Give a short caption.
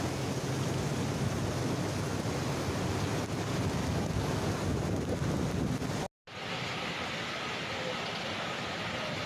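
Heavy rain pouring in strong wind: a steady rushing noise.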